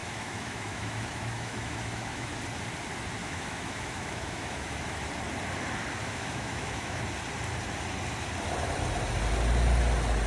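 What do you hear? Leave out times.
Steady rush of water spilling down small rock cascades into a pond, over a low steady rumble.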